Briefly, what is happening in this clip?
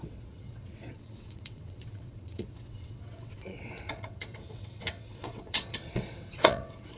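Socket ratchet clicking in irregular runs, with metal clinks and knocks, as the rear wheel hub's mounting bolts are spun out with an 18 mm socket. A low steady hum underneath.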